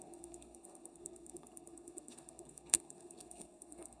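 Metal knife and fork cutting food in a plastic takeout container: faint scraping, with one sharp click of cutlery against the container about three seconds in, over a low room hum.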